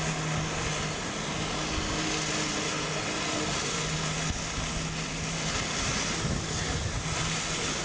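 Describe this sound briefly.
Water jetpack in use: the personal watercraft's engine runs steadily, pumping water up the hose, with the hiss of the water jets and spray and wind buffeting the microphone.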